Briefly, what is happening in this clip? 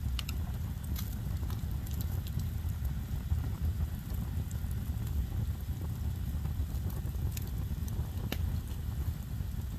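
Wood campfire of split logs burning, crackling with occasional sharp pops.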